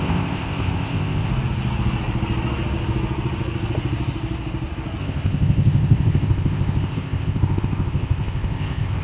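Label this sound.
motorcycle engine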